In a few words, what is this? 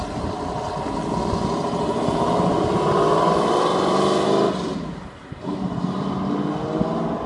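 car engine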